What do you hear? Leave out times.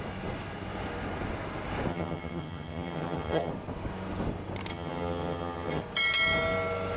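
Kubota DC-70 Plus combine harvester's diesel engine running steadily.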